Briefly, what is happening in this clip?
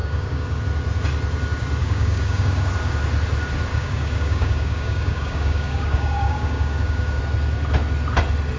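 Hakone Tozan Railway 'Allegra' electric train pulling away: a steady low rumble of motors and wheels with a constant whine.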